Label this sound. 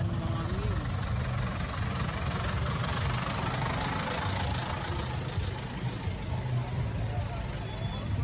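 motorcycle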